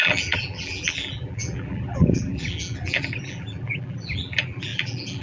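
Hens pecking food off a ceramic plate: scattered sharp beak taps on the plate, with high bird chirps between them.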